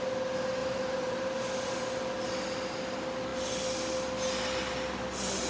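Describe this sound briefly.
A steady machine hum held at one pitch over a background hiss, like a fan or air-handling unit running.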